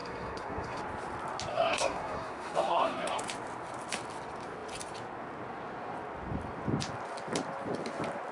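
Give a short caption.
Two taped-together sheets of cardboard being handled and pried apart, with scattered sharp clicks and scrapes over a steady hiss of wind on the microphone.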